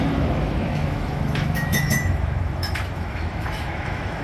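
A steady low rumble of shop background noise, with a few light clicks and clinks of plastic cups and utensils being handled, mostly from about one and a half seconds in.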